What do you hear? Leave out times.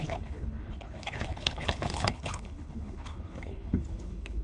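Fillet knife cutting a pike fillet off the backbone.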